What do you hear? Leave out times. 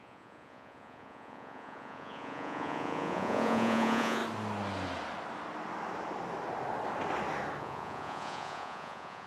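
Two road vehicles passing by in turn.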